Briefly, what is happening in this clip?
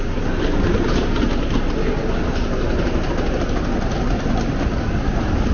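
Railway station platform noise beside a standing Frecciarossa high-speed train.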